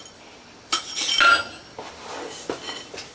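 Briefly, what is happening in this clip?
Hand hammer driving a punch through a red-hot steel bar on an anvil to make a slot: sharp ringing metal-on-metal strikes. A few single blows come first.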